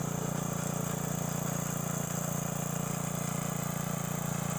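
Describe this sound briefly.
Gasoline garden tiller's small engine running steadily under load as it tills soil, a continuous even drone.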